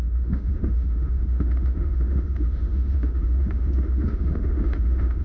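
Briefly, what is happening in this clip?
Steady low rumble of wind buffeting a rider-mounted camera's microphone and mountain-bike tyres running over a dirt trail, with scattered short clicks and rattles.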